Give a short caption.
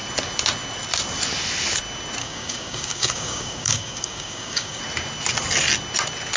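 Plastic screen frame of a laptop being pried off.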